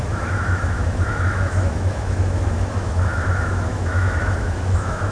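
Crows cawing, about five caws: a pair early on and three more later, over a steady low rumble.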